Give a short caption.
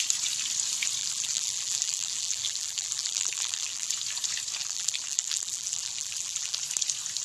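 Breadfruit slices deep-frying in hot oil, a loud steady sizzle.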